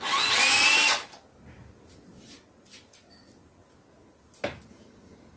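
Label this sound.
drill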